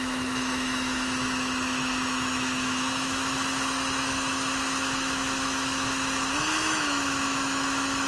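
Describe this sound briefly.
Cordless drill turning a Porsche Boxster 986 convertible top transmission: a steady motor whine that starts low.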